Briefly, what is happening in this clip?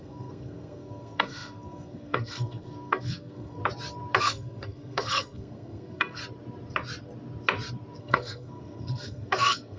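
Chef's knife chopping on a plastic cutting board.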